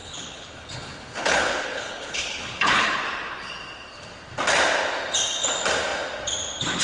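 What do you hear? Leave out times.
Racketball rally on a squash court.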